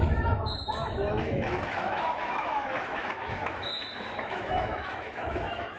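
A basketball bouncing on a hardwood gym floor in the first second, amid echoing crowd chatter. Two short, high, steady referee whistle blasts come about a second in and again around four seconds.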